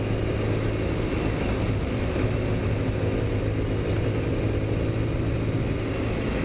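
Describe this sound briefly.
Taotao Zummer scooter's small four-stroke engine running at a steady cruising speed, its hum holding one pitch throughout, with road and air rush over it.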